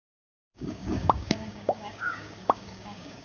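Three faint, short rising plops like water drops, a little under a second apart, with a few sharp clicks in between.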